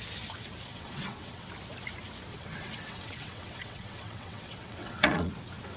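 Water lapping and trickling around a moored boat's hull over a steady low rumble, with one short loud bump about five seconds in.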